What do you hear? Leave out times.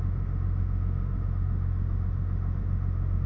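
3.0 Duramax inline-six turbodiesel idling steadily, heard from inside the truck's cab as a low hum.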